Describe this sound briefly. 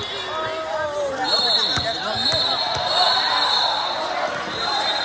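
A basketball being dribbled on a gym's hard floor, a few sharp bounces echoing in a large hall, under players' and spectators' voices. A thin steady high tone sounds on and off through it.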